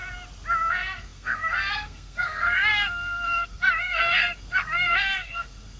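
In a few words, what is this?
coyote call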